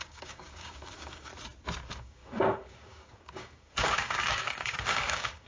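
A baby wipe rubbing and rustling against an inked stamp on a clear acrylic plate as the ink is cleaned off. There is one sharp knock about two seconds in, and louder, harsher scrubbing over the last two seconds.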